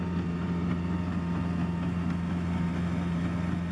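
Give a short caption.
Concrete pump truck's engine running steadily while the pump and hose are cleaned out.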